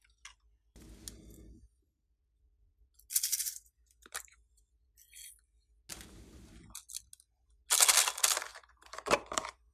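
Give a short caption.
Hands handling small plastic toy cases over a tray of slime: irregular plastic clicks and taps, with crackling rustles of glitter and sequins being tipped out.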